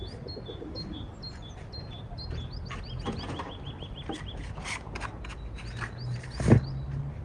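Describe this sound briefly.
Small birds chirping in a quiet yard: a run of short repeated chirps.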